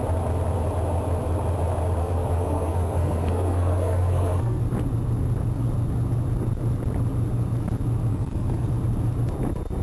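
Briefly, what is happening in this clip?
Passenger ferry's engines droning steadily with a strong low hum under a rushing noise, heard from on deck.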